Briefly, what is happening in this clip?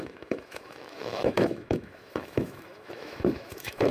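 Scattered rifle fire from blank-firing battle reenactors: about a dozen sharp shots at irregular intervals. Some are close and loud, others fainter from farther off.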